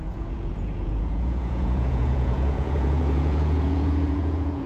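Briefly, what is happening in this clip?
Diesel semi-truck engines pulling away and accelerating, the engine note climbing and dropping as the drivers shift through the gears.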